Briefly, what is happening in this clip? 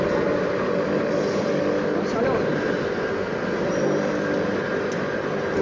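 Stainless-steel colloid mill running steadily, its motor and grinding rotor milling peanuts fed from the hopper into paste.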